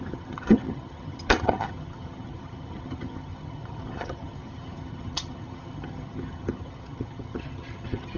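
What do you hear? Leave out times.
Scattered small clicks and taps of a precision screwdriver and tiny screws against a 3D-printed plastic RC axle as it is handled and screwed together.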